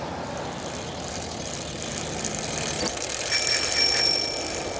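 A bicycle bell rung briefly a little past the middle, a bright ring with several high tones that fades within about a second, over a steady low rushing noise.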